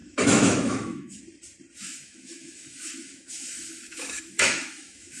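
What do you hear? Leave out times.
Kitchen handling noise.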